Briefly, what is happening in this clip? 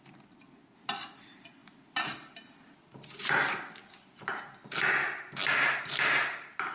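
Kitchen knife chopping red onion and garlic on an olive-wood cutting board.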